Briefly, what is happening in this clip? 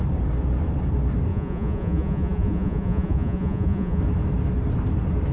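Commuter train running along the track, heard from inside the carriage: a steady low rumble of wheels and running gear with a faint steady hum over it.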